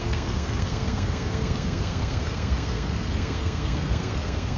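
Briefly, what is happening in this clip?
Heavy, steady rain with a rolling peal of thunder.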